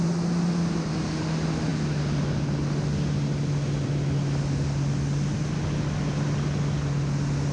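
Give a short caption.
Yamaha WaveRunner personal watercraft engine running at a steady cruise over the rush of water and wind.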